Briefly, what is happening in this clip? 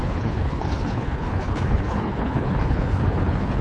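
City street traffic: motor vehicles running close by at a steady level.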